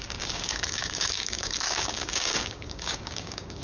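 A 2022 Bowman's Best trading-card pack wrapper crinkling and tearing as it is opened and the stack of cards is slid out. It makes a run of small crackles, loudest around two seconds in, that fades near the end.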